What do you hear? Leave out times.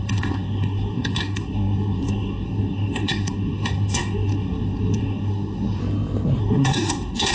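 Wire whisk clinking and scraping against a saucepan and glass dish as thick, hot custard is poured out and spread.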